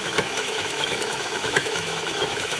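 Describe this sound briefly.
KitchenAid Classic tilt-head stand mixer running steadily, its motor and gears turning the beater through a sticky enriched yeast dough in the steel bowl, with many small ticks.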